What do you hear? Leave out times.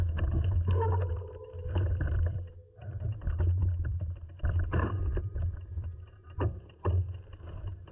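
Mountain bike ridden over a rough forest singletrack, heard through a bike- or body-mounted action camera: steady wind and tyre rumble.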